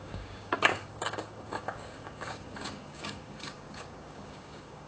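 Light clicks and scrapes of hands working at the oil filler cap on a car's plastic engine cover, a few short ticks a second.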